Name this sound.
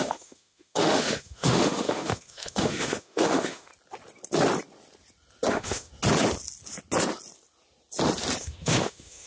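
footsteps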